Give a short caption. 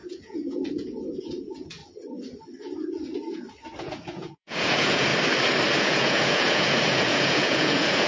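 Domestic pigeons cooing over and over in low, rolling coos, with occasional light clicks.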